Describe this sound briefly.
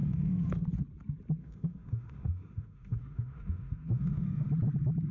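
Muffled underwater sound of a swimming pool heard by a submerged camera microphone.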